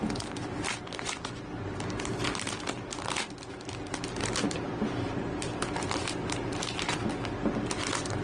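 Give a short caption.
Thin plastic protective sleeve crinkling and crackling in irregular bursts as an iPad is handled and slid back into it, over a faint steady low hum.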